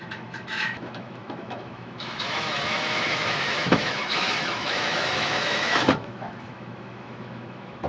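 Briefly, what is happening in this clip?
Cordless drill driving a screw through a sheet-metal heat shield.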